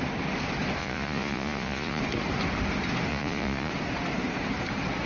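Light rain falling: a faint, steady hiss with a few scattered ticks.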